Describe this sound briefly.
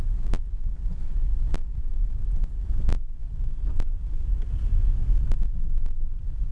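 Car driving, heard from inside the cabin: a loud, steady low rumble of engine and road. Scattered sharp taps throughout.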